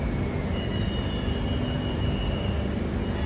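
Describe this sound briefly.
BTS Skytrain electric trains at an elevated station: a steady low rumble with a high motor whine that holds.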